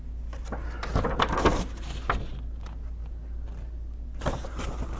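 A fold-out paper CD insert being unfolded and handled: rustling with a few light clicks and taps, in two bouts, about a second in and again near the end.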